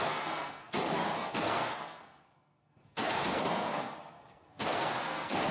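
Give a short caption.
Springfield XDM 4.5 10mm pistol being fired repeatedly, with shots in quick strings of two to five and short pauses between strings. Each shot rings on in the echo of an indoor range.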